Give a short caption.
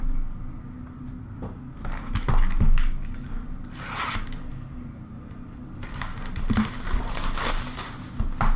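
Upper Deck hockey card pack wrappers being torn open and crinkled, with the cards handled by hand.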